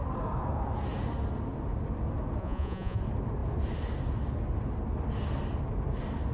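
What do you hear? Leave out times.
Steady low rumble of a library ambience soundscape.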